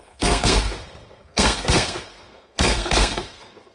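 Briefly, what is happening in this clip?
Rifle fire at a shooting match stage.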